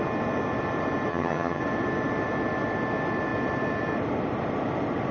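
Steady interior drone of an X73500 diesel railcar standing still, its engine idling, with faint steady whines on top; one of the whines stops about four seconds in.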